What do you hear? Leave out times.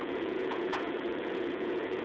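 Restaurant gas wok burner running at high flame under a bare carbon steel wok, with a loud, steady rush that does not change, and a few faint clicks. The wok is being heated until the metal turns blue, the first stage of seasoning it.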